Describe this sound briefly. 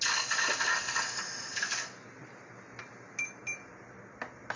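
Small hard clinks and taps of metal and glass tools being handled on a goldsmith's bench.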